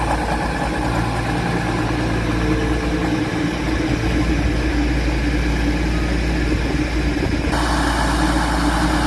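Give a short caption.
Class 222 Meridian diesel-electric multiple unit standing with its underfloor Cummins diesel engines idling steadily.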